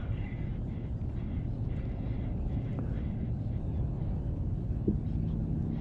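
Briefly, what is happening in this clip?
Baitcasting reel being wound in while a small hooked fish is played from a kayak, over a steady low wash of wind and water.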